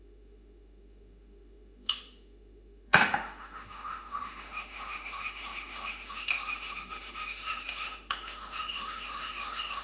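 A sharp knock about two and a half seconds in, then steady scraping and clinking of a thin stirrer worked round a small bowl, stirring powder into rice water until it dissolves.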